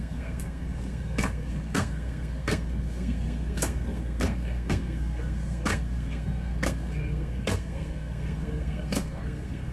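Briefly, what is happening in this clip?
Trading cards being handled and dealt by hand onto piles on a table.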